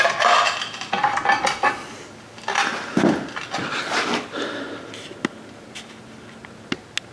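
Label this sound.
metal tools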